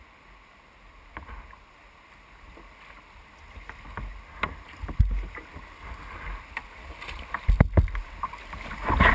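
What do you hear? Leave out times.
Water splashing and lapping against a kayak's bow as it moves down a creek.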